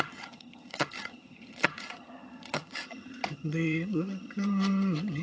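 Knife chopping green chillies on a plastic cutting board: a few sharp taps, roughly one a second. From about halfway a person's voice with a wavering pitch comes in and becomes the loudest sound.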